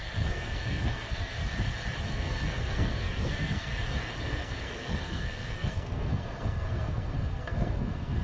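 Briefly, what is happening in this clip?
Wind buffeting the microphone over the rolling rumble of a gravel bike's tyres on a concrete path.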